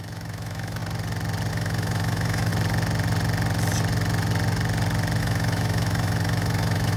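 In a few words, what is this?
machine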